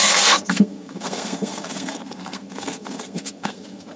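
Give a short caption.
Baking-prep handling sounds: eggs beaten in a ceramic bowl.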